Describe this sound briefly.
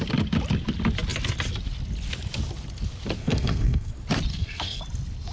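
Wind rumbling on the microphone over a plastic fishing kayak on choppy water.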